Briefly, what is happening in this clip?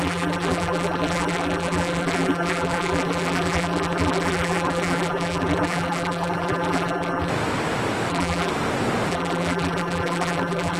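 Steady, even hiss of room tone, with nothing else standing out.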